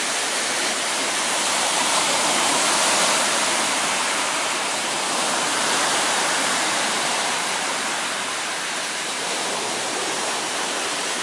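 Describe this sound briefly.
Atlantic surf breaking on a sandy beach.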